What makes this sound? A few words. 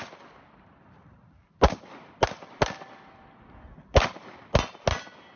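pistol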